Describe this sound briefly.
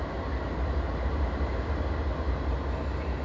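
Canadian Pacific GE diesel locomotives, an AC4400CWM and an ES44AC, running as they creep past, with a heavy low engine rumble throughout.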